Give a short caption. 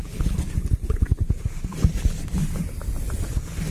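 A foam sponge rubbed and pressed against a microphone's metal mesh grille, heard very close up as irregular crackly scratching with many low bumps from handling.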